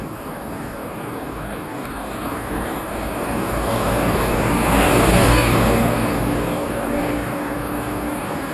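A coach bus driving past. Its engine and tyre noise build to a peak about five and a half seconds in and then fade, over steady street traffic noise.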